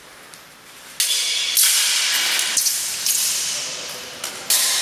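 Clatter of steel swords and armour as two armoured fighters close and grapple. A burst of metallic clashes starts suddenly about a second in, with several sharp strikes over the next few seconds.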